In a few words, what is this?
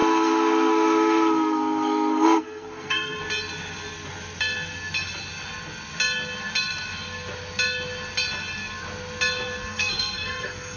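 steam locomotive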